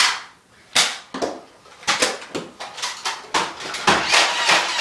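Irregular sharp clicks and knocks of toy foam-dart blasters being handled, primed and fired in a Nerf fight, with scuffling. One knock comes about a second in, then from about two seconds in they come thick and fast, several a second.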